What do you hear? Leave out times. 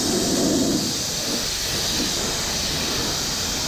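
Kranzle 1122TST electric pressure washer spraying a water jet through a 40-degree nozzle against the car's lower body and underbody: a steady hiss of spray.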